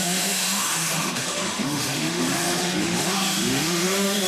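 Several small two-stroke youth motocross bikes revving at once, their engine notes rising and falling and overlapping, with one held at a steadier pitch underneath.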